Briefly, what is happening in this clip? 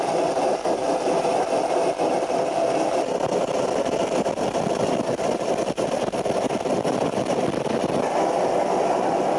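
Steady engine and rotor drone of a helicopter, heard from on board.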